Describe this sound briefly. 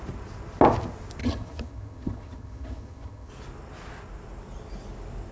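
A woman crying.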